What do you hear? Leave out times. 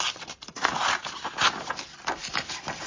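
Scissors cutting through a glossy magazine page.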